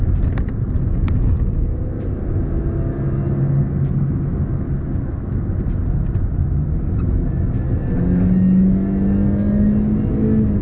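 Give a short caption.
Toyota 4A-GE 20-valve 'silvertop' four-cylinder in an AE101 Corolla GT, heard from inside the cabin over heavy road and tyre rumble as the car is driven through the gears.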